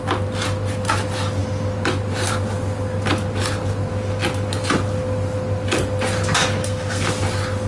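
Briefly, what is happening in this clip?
Butcher's knife cutting lamb flank into spare ribs between the bones, with irregular clicks and taps of the blade on a plastic cutting board, over a steady hum.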